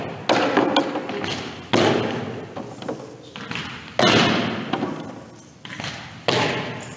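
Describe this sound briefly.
Softballs smacking into leather gloves and onto a hardwood gym floor.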